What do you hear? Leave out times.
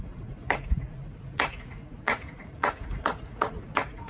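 A slow clap.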